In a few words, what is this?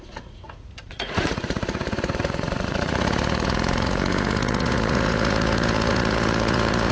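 engine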